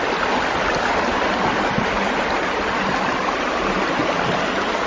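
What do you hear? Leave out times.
A rain-swollen valley stream rushing steadily, with a few sharp clicks and knocks over it.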